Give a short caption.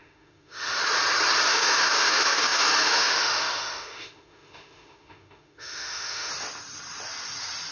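A person blowing air by mouth through the valve of an inflatable vinyl paddling pool, with four long breathy exhalations and short pauses for breath between them; the last blow is weaker.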